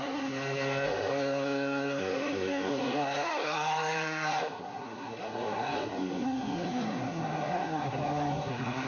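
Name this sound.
fire pump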